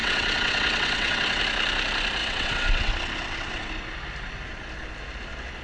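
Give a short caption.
Cummins Small Cam 290 inline-six diesel idling steadily with a diesel clatter.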